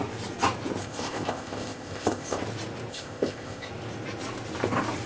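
A Boxer and a Pomeranian puppy play-fighting on carpet: irregular scuffling and scratching of paws and bodies, broken by a few short, sharp dog noises, the loudest near the end.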